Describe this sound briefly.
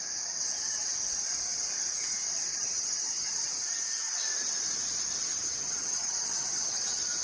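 Steady high-pitched chorus of crickets and other insects.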